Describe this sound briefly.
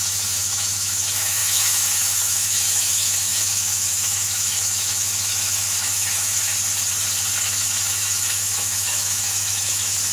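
Burger patties sizzling steadily in a hot frying pan, with a steady low hum underneath.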